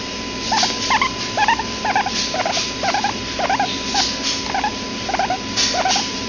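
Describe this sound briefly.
Hairless guinea pig (skinny pig) squeaking.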